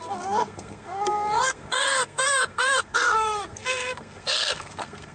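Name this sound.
gull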